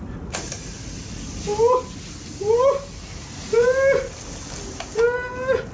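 Garden hose spray nozzle hissing as water showers over a man's head for about four and a half seconds, stopping near the end. Over it he gives four short high-pitched yelps, the last one longer as the water stops.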